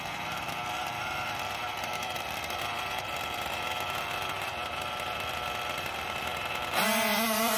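Two 1/5-scale RC dragsters' small two-stroke gas engines idling at the start line. About six and a half seconds in they go to full throttle with a sudden loud jump, and the pitch climbs as the cars launch down the strip.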